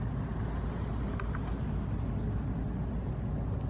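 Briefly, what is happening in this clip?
Steady low rumble of ships' diesel engines.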